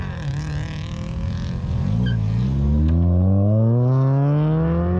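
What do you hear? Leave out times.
Tuned cars accelerating hard away one after another. Each engine revs up and drops in pitch at every gear change before climbing again.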